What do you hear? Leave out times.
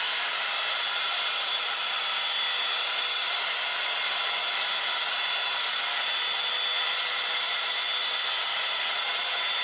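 Bondi Boost Blowout Tool, a hot-air brush, running steadily as it blows air through the hair: a loud rush of air with a thin high whine from its motor.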